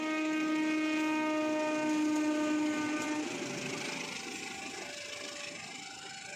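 Diesel-electric locomotive's air horn sounding one long blast that stops about three seconds in. The train's wheels then roll over the rail joints, with a level-crossing warning tone repeating at intervals of about a second.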